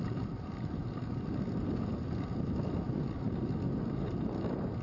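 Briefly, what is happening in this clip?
Steady rumbling wind noise on a handlebar-mounted GoPro camera's microphone from a moving bicycle, mixed with the tyres rolling on the path.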